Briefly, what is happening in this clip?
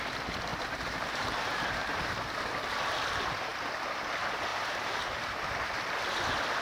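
Small waves washing and lapping steadily against a rocky shoreline, with wind gusting on the microphone in a few low thumps.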